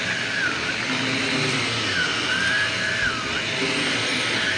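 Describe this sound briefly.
Upright vacuum cleaner running over a shag rug and carpet.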